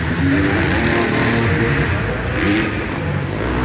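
Dirt bike engines revving on a motocross track, the pitch rising and falling as the throttle opens and closes.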